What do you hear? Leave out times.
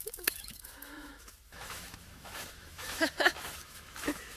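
Footsteps crunching through fresh snow while walking a dog on a leash, over a steady low rumble.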